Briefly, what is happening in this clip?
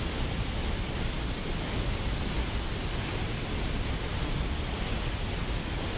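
Steady rushing of falling water: first a tall waterfall plunging down a rock cleft, full of deep rumble.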